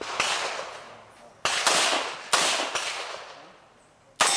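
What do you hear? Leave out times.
Pistol fire, about thirty shots, mostly in quick pairs, each ringing out with a long echo.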